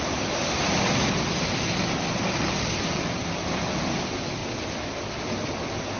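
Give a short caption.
2006 Istobal M9+ rollover car wash in its wash stage (brushes, side high-pressure jets and underbody spray): a steady rush of water and machinery.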